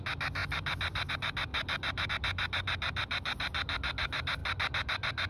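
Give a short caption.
Handheld spirit box radio sweeping through the FM band.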